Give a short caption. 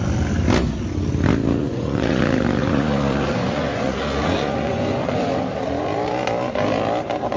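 Sports-car engines revving.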